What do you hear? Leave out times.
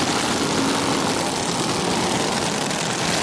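A pack of alcohol-fuelled dirt-track racing karts at speed, their small engines blending into one continuous loud buzzing.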